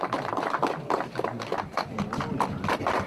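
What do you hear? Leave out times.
Scattered hand clapping from a small group, the claps irregular and quick.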